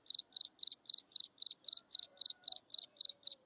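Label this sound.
insect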